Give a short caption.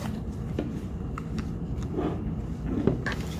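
Scattered light clicks and rustling from a rubber protective mask's head harness straps and buckles being handled and turned over, over a steady low background hum.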